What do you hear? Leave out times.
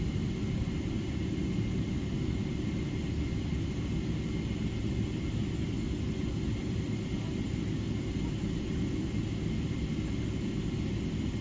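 Boeing 777-300ER's GE90-115B turbofans running at low taxi thrust, heard from the cabin by the wing as a steady engine rush.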